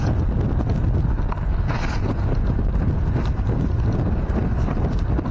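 Wind buffeting the microphone of a camera on a moving motorcycle, heard as a loud, steady low rumble with a brief louder rush about one and a half seconds in.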